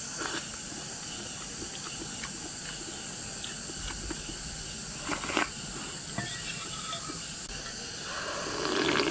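Steady high-pitched drone of insects in the background, with a couple of small clicks of eating and a noisy slurp of broth from a ladle near the end.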